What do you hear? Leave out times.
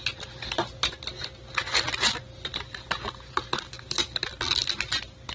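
Trading-card foil packs and cards being handled.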